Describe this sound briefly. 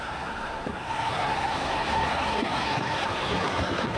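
Land Rover Discovery SUV driving over a boarded level crossing.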